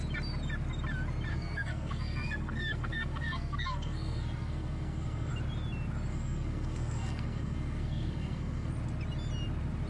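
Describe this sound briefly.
Gulls calling again and again.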